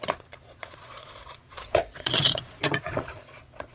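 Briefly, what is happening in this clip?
Leather sole of a John Lobb loafer being pried and torn away from the shoe, the glued bond ripping in long rough stretches.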